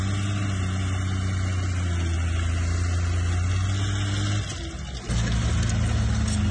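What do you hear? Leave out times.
Heavy bulldozer diesel engine working under load.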